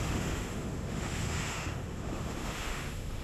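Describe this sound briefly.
Wind rushing over a camera microphone as a skier glides down a groomed piste, with the hiss of skis sliding over packed snow swelling and fading through the turns.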